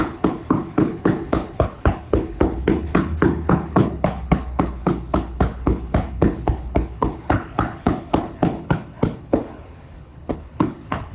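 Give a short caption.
Percussive massage.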